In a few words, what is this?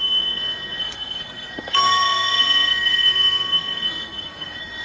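bell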